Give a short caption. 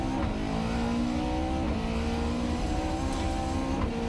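Opel Kadett 2.0 Rallye's four-cylinder engine heard from inside the cabin, accelerating hard through the gears.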